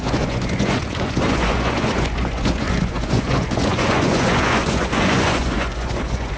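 Wind buffeting the microphone with a low rumble, and footsteps crunching in fresh snow. The noise swells about four seconds in and eases again a second later.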